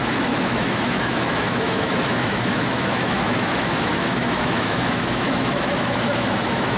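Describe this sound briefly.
Steady splashing of a small rock waterfall, water falling over rocks into a pool. A few faint, short, high chirps slide downward at intervals over the water noise.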